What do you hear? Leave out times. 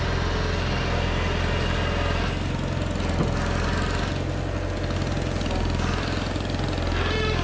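Diesel engine of a long-reach crawler excavator running steadily with a low drone as it works its hydraulic boom, swinging a bucket of wet mud.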